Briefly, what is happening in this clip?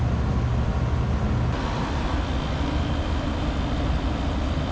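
Steady mechanical hum and rush of rooftop HVAC equipment running, heaviest in the low range.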